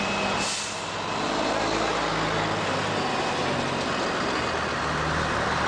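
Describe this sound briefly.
Heavy trucks driving past in a convoy, diesel engines running, with air horn blasts.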